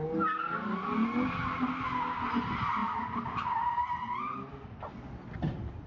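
A car's engine revs up, then its tyres squeal loudly for about four seconds as the car slides out, the squeal wavering in pitch over the engine note before it dies away near the end.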